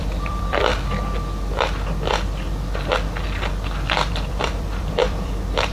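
A person chewing crisp food with the mouth close to the microphone: about ten sharp crunches, spaced roughly half a second to a second apart.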